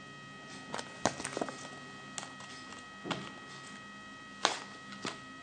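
A handful of short clicks and taps as a small plastic toy figure and its paper leaflet are handled and set on a wooden tabletop, the loudest about a second in and near the end, over a faint steady electrical whine.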